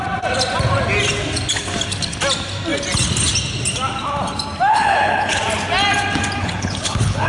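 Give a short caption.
Basketball practice on a hardwood court: the ball bouncing and being dribbled in irregular thuds, sneakers squeaking, and players calling out to each other.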